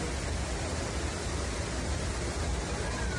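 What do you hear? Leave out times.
Hogenakkal Falls on the Kaveri river, heard close up: a steady, loud rush of falling water.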